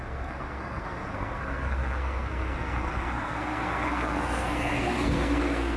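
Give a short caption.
Road traffic with a car driving past close by.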